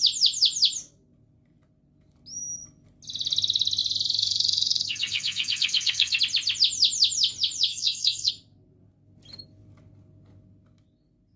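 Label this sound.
canary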